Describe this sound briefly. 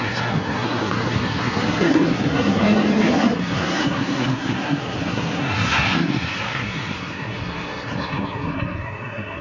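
Bombardier CRJ-900LR's twin rear-mounted GE CF34 turbofans on landing and rollout.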